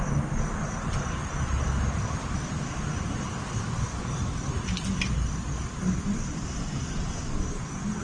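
Insects chirping in a steady, high, pulsing trill, with a couple of faint clicks about five seconds in.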